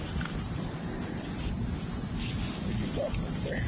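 Steady, unbroken high-pitched insect trill, as of crickets in the grass, over a low rumble of wind and handling noise.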